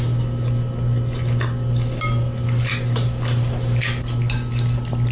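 Close-miked eating sounds from oxtails eaten by hand: short, wet clicks and smacks about once a second, with a light clink or two against the plate, over a steady low electrical hum.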